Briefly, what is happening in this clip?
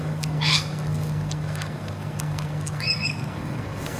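Orange squeaky toy snake squeaking in short high squeaks: a few scattered ones.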